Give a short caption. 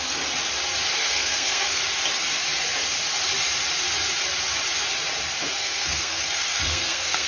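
Shredded cabbage sizzling in a hot metal pan, with a metal spoon clinking against the pan a few times as it is stirred.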